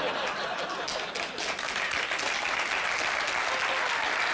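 Studio audience laughing and applauding after a joke, the clapping growing denser and a little louder about one and a half seconds in.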